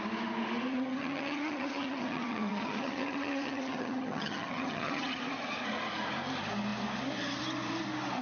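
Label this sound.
drift car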